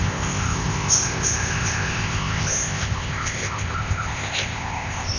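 Small birds chirping faintly, a few short high rising chirps spaced a second or more apart, over a low steady rumble.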